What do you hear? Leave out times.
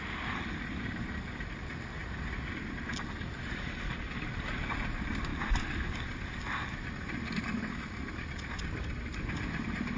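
Wind buffeting the microphone and water sloshing against a small open boat, as a steady noise.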